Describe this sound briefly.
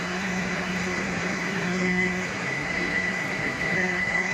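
Class 378 Electrostar electric multiple unit pulling away from a station over continuous rail noise, with a steady high-pitched tone throughout.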